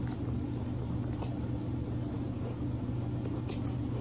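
Hands handling small play items: a few soft clicks and taps over a steady low hum.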